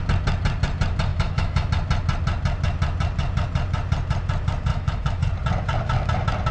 demolition of a logistics company, excavator with mounted jackhammer demolishes building elements
april 29, 2014